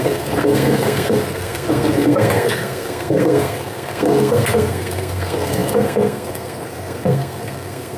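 A spoon stirring sliced potatoes in a thick spiced masala in a metal pot, scraping and knocking against the pot at irregular intervals, over a steady frying sizzle. The knocks stop a little before the end.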